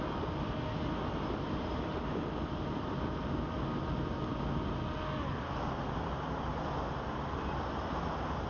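Electric motor and propeller of an RC flying wing running in flight, heard from its onboard camera with wind rushing over the microphone. A steady whine gives way to a rougher, noisier sound about halfway through.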